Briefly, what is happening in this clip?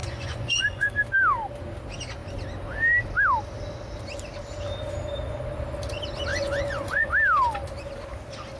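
Caiques giving whistled calls: four bursts of short chirps, each ending in a downward-sliding whistle, over a faint steady hum.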